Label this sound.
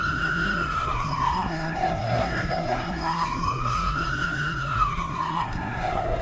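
police siren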